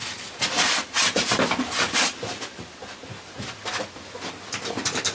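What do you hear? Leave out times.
Jack Russell terrier stirring in the stand.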